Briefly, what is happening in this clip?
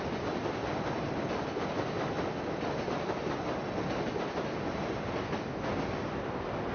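Subway train running along a steel elevated structure: a steady, continuous rumble of wheels on rail that holds the same level throughout, with a faint steady whine above it.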